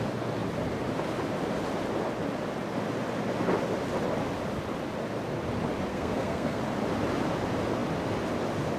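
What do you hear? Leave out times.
Rough surf breaking and washing, with wind buffeting the microphone and a steady low drone from a large sportfishing boat's engines as it runs through the waves.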